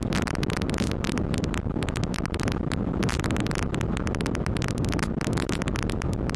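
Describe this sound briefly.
Stock-class off-road race vehicle driving fast over a desert dirt track, heard from inside the cab: a steady rumble of engine and tyres with dense clatter and rattling.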